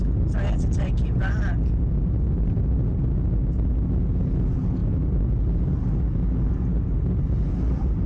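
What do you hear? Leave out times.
Car driving along a street, heard from inside the cabin: a loud, steady low rumble of road and engine noise.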